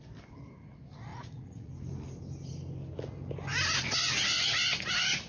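A flock of parrots and small macaws screeching: faint calls at first, then a loud burst of harsh calls from about three and a half seconds in that lasts under two seconds.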